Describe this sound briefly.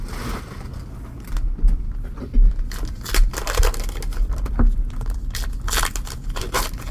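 Trading card packs being torn open and their wrappers crinkled, a run of short noisy bursts, with cards handled in between.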